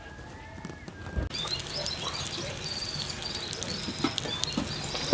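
Flatbread frying in a pan of hot oil, crackling and spitting, with birds chirping in the background. The crackling starts abruptly about a second in, after a quieter stretch holding one faint drawn-out animal call.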